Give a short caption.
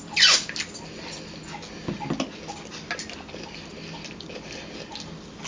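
A dog whimpering.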